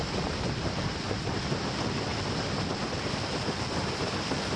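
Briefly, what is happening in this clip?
Small outboard-powered skiff running at speed, about 4,000 rpm and 20 mph. Heavy wind buffets the microphone over rushing water from the hull and wake, with the outboard's steady drone underneath.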